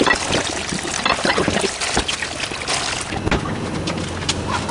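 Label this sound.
cider press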